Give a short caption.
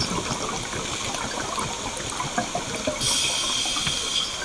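Underwater sound of a scuba diver breathing through a regulator.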